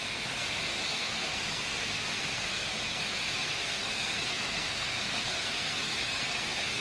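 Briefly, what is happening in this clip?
Heavy rain pouring down hard: a dense, steady hiss of downpour that holds even throughout.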